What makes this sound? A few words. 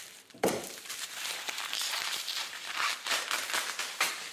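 bubble wrap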